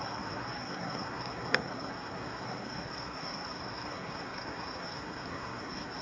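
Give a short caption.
Crickets chirping in a steady, fast-pulsing high-pitched chorus over an even background hiss, with three single sharp clicks spread through.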